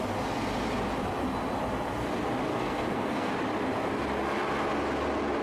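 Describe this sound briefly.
Hakone Tozan cable car (funicular) departing uphill.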